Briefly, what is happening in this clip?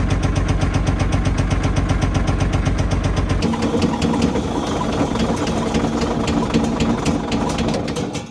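Caterpillar 977L loader's 10.5-litre diesel running with a rapid, steady knock, despite good oil pressure.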